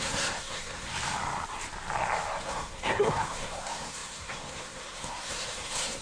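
Hog-hunting bay dogs barking at a wild hog they are holding in a ditch, with one sharp, loud bark about three seconds in.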